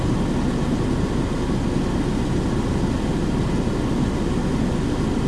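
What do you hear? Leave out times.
KC-UA460HSN diesel city bus running steadily, its engine and drivetrain rumbling evenly as heard from inside the cabin.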